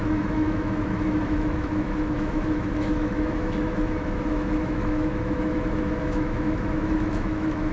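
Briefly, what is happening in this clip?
Cabin noise of a Boeing 787-10 taxiing after landing: the steady rumble of its Rolls-Royce Trent 1000 engines at idle and the aircraft rolling on the taxiway.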